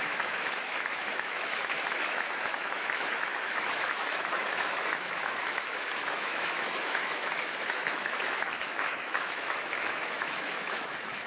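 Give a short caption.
A large crowd applauding in a gymnasium.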